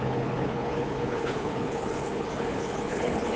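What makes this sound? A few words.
small engine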